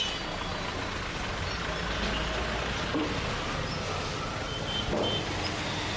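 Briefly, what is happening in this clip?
Steady low rumble of background noise, with short faint high tones now and then.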